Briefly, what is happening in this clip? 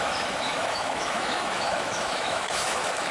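Steady rush of flowing river water.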